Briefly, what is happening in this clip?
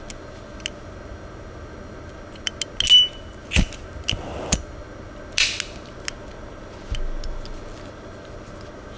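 S.T. Dupont Le Grand Perfect Ping lighters clicking open and shut and being lit, a series of sharp separate metallic clicks.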